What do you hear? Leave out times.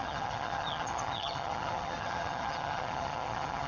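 Small birds chirping in quick, short falling notes.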